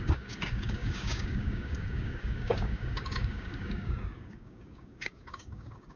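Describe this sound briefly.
Scattered light clicks and metal taps as a racing seat's steel mounting bracket is handled and fitted by hand.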